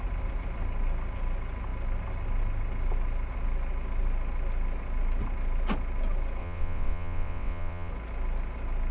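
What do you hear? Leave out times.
Low, steady rumble of a car idling while stopped in traffic, picked up by a dashcam mic inside the cabin.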